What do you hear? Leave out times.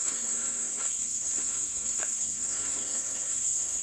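Steady high-pitched drone of forest insects with soft footsteps on a dirt trail.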